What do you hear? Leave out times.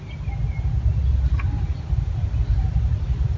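Outdoor ambience: a steady low rumble with faint bird chirps over it, and a couple of sharp clicks.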